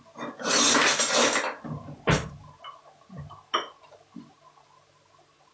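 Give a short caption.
Kitchen utensils and containers being handled.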